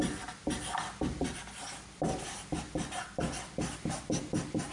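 Dry-erase marker writing on a whiteboard: an irregular run of short, quick strokes and taps as words and a small diagram are drawn.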